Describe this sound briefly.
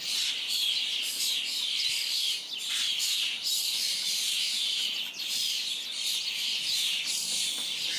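Flock of common starlings, many of them newly fledged young, calling all at once in a dense, unbroken chorus of harsh chattering and squawks.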